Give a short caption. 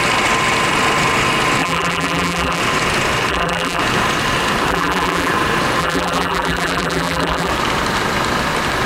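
N scale model coal train rolling along the track: a steady mechanical hum that slowly gets a little quieter.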